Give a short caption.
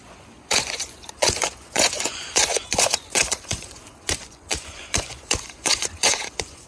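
Ice in a rubber livestock water bowl being broken with a pole.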